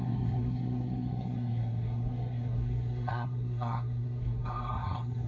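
A car engine running steadily with a deep, even rumble, and a car horn honking three times a little after halfway: two short toots, then a longer one.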